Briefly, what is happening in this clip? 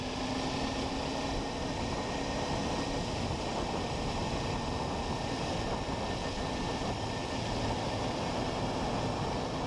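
Small Kawasaki Ninja parallel-twin motorcycle engine running under way, under heavy wind rush over the rider's microphone.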